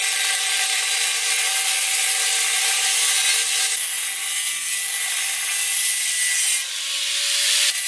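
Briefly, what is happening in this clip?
A small grinder with a sanding disc whining steadily as it grinds an aluminium wheel rim along a crack.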